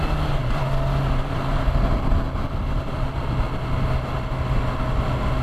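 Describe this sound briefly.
Sport bike engine running steadily at cruising speed, mixed with wind and road noise.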